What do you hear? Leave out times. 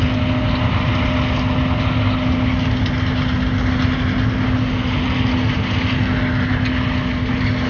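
Machinery running steadily: a constant hum over a low rumble, with no change through the stretch.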